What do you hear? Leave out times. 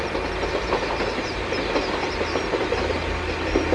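Wakasa Railway diesel railcar running along the line, wheels clicking over the rail joints.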